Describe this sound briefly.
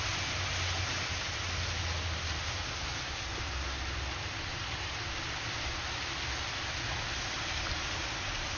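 Model trains running on layout track: a steady whirring hiss from the motors and wheels on the rails over a low hum.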